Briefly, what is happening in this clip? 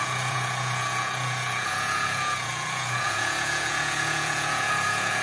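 Handi Quilter Fusion longarm quilting machine stitching a straight horizontal line in stitch-regulated precision mode.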